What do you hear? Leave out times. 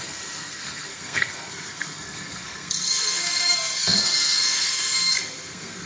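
Meat band saw running and cutting through a frozen fish head, a steady hissing machine noise that grows louder while the blade bites into the frozen flesh, with a few short knocks as the fish is pushed and shifted against the table.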